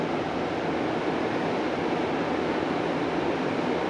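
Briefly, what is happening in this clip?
Inside an MR-73 rubber-tyred metro car running through a tunnel: a steady, loud rush of tyre and tunnel noise that holds even throughout.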